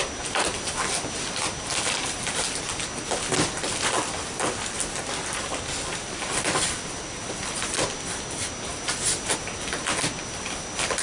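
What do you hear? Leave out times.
Shiba Inu puppies scuffling in play: irregular light clicks and scrabbling from paws and claws and from the plush toy being pushed about.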